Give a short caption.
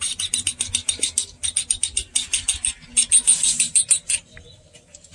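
A kitten eating from the bottom of an old jar.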